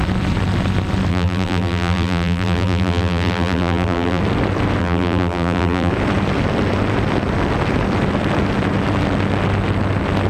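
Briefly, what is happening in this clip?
Multirotor drone propellers whirring steadily with a low hum, mixed with rushing noise.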